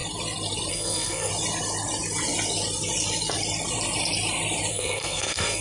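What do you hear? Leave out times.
Chicken and vegetables frying in a pan, a faint steady sizzle.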